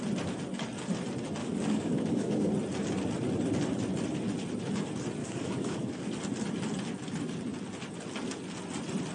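Low rolling thunder that swells about one and a half seconds in and slowly fades, over the steady hiss of heavy rain with scattered drop ticks.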